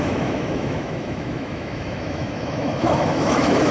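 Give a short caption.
Waves breaking and rushing up the beach.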